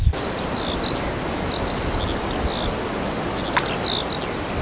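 Small birds chirping and giving short whistles again and again over a steady outdoor hiss, with one brief click just before four seconds in.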